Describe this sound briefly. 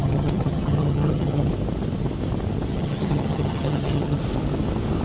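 Street traffic heard from inside a car: motorcycle and car engines running at an intersection.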